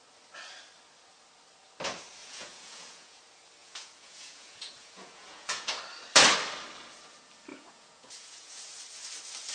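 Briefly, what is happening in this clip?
Kitchen handling sounds from a roasting pan being taken out of the oven: a few knocks.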